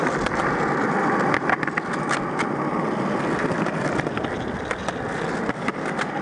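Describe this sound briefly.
Skateboard wheels rolling over rough concrete with a continuous rolling noise, broken many times by sharp clacks as boards are popped and land on flatground tricks.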